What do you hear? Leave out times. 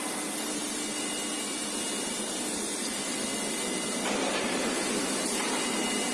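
Steady loud forge-shop machinery noise.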